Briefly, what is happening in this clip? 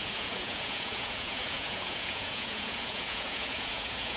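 Small waterfall splashing steadily down a series of low rock steps: an even, hissy rush of falling water that does not change.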